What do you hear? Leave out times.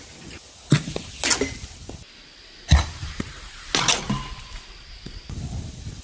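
Cricket bat hitting balls in a practice net.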